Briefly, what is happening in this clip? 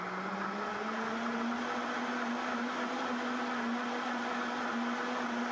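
High-powered countertop blender starting on high speed and blending a nut-milk mixture.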